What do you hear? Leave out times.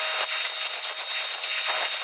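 Electric arc welding on a steel trommel drum.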